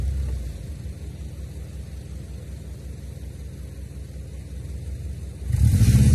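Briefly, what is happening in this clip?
Subaru Outback VDC's flat-six engine running at low revs with the front tyre dug into loose dirt.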